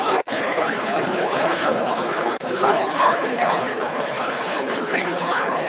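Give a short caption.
Congregation chatter: many people talking at once in a large room, overlapping conversations with no single voice standing out.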